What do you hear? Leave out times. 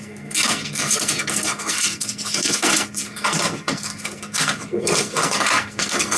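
Hands fitting parts into a PC tower case.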